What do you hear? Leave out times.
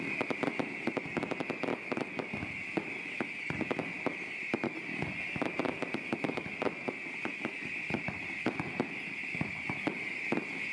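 Fireworks display: a dense run of crackles and bangs over a steady high whistle.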